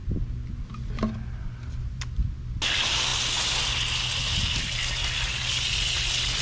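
A garden hose spray nozzle is turned on about three seconds in, giving a steady hiss of water spraying onto an outdoor AC condenser coil to rinse off foaming coil cleaner. A few light clicks come before it.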